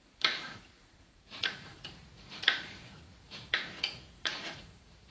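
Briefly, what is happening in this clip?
Knife blade striking a granite countertop as it cuts through a log of dough, giving a dozen or so sharp clicks at irregular spacing.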